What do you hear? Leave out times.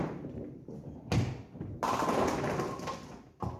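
Nine-pin bowling ball and pins.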